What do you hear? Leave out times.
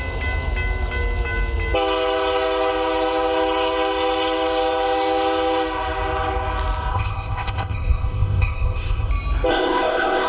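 Diesel freight locomotive's multi-tone air horn, on an SD60M leading the train, sounding a series of long blasts with a shorter one between them.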